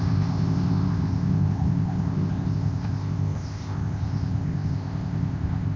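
Steady background noise of road traffic: a low rumble with a hiss above it, holding level throughout.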